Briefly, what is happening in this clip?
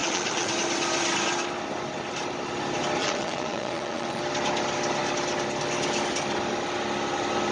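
Tractor engine running steadily close by, its exhaust stack just beside the seat, while the circular sawmill is run on test.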